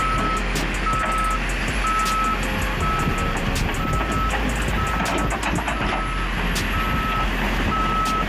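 A heavy vehicle's reversing alarm beeping steadily, a little faster than once a second, over loud engine noise with scattered knocks.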